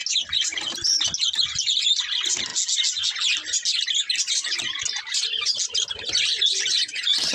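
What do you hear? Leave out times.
A flock of budgerigars chirping and chattering all at once, a dense, unbroken high twittering.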